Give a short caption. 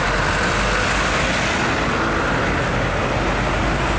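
Roadside traffic: heavy diesel trucks and a car passing, with engine and tyre noise.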